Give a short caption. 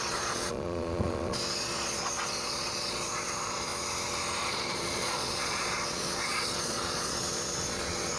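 Compressed-air spray gun hissing steadily as it sprays cleaning liquid onto a bare engine block, with a steady hum underneath.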